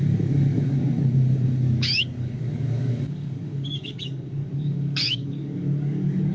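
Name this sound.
canary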